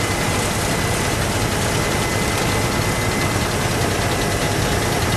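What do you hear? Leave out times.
Case IH Axial-Flow combine harvester running steadily as it cuts and threshes rice, a continuous engine and machinery drone with a steady high-pitched whine over it.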